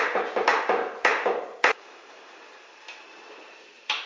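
A quick run of sharp knocks of a tool on metal, about three a second, that stops after about two seconds, then a single knock about four seconds in, from hand-tool work on an outboard motor's mounting.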